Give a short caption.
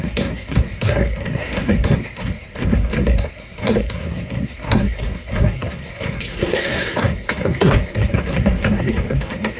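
Aiwa HV-M10SH VHS deck's tape transport mechanism running with its case open.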